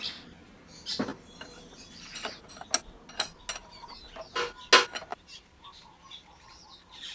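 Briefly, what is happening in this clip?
A rubber mallet striking a 24mm wrench to break loose the rear axle nut of a Yamaha Vino 125 scooter.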